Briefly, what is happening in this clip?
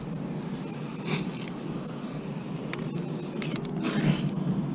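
A few short, scratchy rubbing strokes of touch-up painting on a truck's bodywork.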